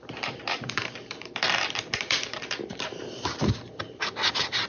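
Plastic brush-tip marker pens being handled: a run of small clicks and taps of pens and caps, mixed with scratchy strokes of a pen tip on a canvas board.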